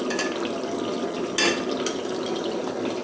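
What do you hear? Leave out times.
Chicken and tomato gravy cooking in a pot with a steady low bubbling and sizzling.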